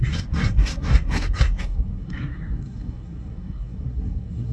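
The applicator tip of a liquid glue bottle being rubbed back and forth on card stock, about four quick rubbing strokes a second, stopping about two seconds in. The glue is not yet flowing from the tip.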